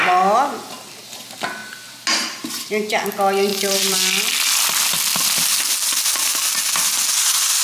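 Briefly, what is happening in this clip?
Garlic and rice frying in hot oil in a metal wok.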